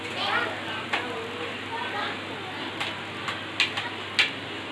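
Cumin seeds sizzling in hot oil in a kadhai, a steady hiss, with a few sharp clicks of a steel spoon against a plate.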